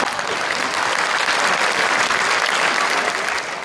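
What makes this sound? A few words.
audience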